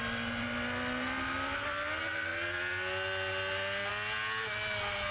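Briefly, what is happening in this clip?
Onboard sound of a carburetted Honda CBR600 F4 four-cylinder race bike running hard on track, its engine note sweeping down and up with the corners as the rider brakes, downshifts and drives out again.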